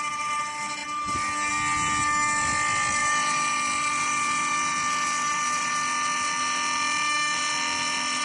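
CNC router spindle running at high speed with a steady whine while it carves a wooden cylinder turning on the rotary fourth axis, with a brief lower rumble about a second in.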